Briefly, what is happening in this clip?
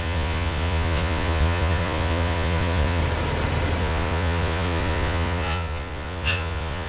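Heavy diesel engine of a crawler crane running steadily at a low hum, with occasional sharp clanks from rigging hardware as workers hook up a load.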